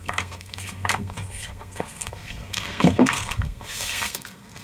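Stiff cardboard player panels tapping and clattering as they are picked up and stacked on a wooden table, with a scatter of light clicks. Near the end a plastic bag holding cardboard punchboards rustles.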